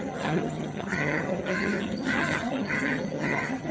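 A crow cawing repeatedly, about six caws at roughly two a second, starting about a second in.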